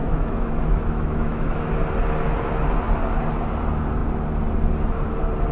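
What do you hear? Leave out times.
Steady engine and tyre noise of a car driving at speed, heard from inside the cabin: a constant low rumble with a few held engine tones.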